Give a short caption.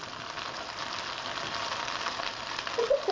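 Hake fish cutlets sizzling in oil in a frying pan.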